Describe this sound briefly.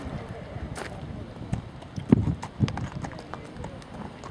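A horse's hoofbeats: a scatter of short, uneven knocks, with faint voices behind.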